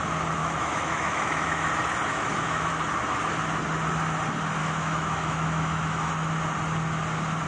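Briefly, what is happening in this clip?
Sri Lankan diesel multiple-unit train idling at a standstill: a steady low engine hum over a loud mechanical whir.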